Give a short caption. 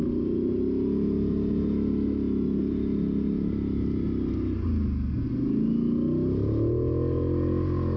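Polaris Sportsman 850 ATV's twin-cylinder engine with an MBRP exhaust running under steady throttle while riding.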